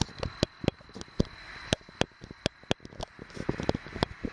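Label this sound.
clicks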